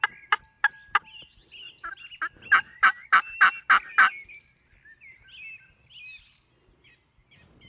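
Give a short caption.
Wild turkey calling: two loud runs of rapid, evenly repeated notes.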